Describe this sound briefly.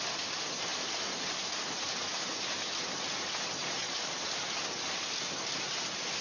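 Power looms running: a loud, steady, dense mechanical clatter of weaving machinery, with no break or change.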